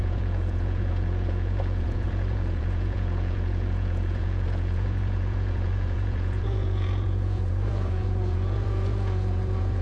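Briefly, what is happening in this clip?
Bulldozer engine running steadily with a deep, constant drone.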